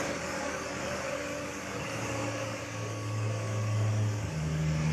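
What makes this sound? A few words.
pipe bending machine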